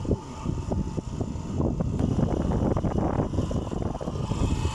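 Wind buffeting and rumbling on the microphone of a moving vehicle, with irregular gusts over a steady low road and engine drone.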